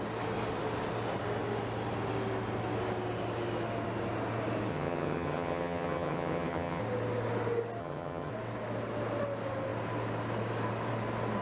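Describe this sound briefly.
New York City subway train running, heard from aboard: a continuous rumble of wheels on track under a steady low hum.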